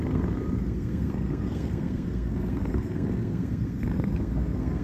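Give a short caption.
Kitten purring steadily as it dozes, a continuous low rumble.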